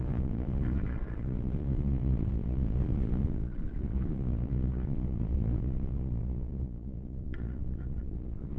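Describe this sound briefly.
Airflow buffeting the microphone of a selfie-stick camera on a paraglider in flight.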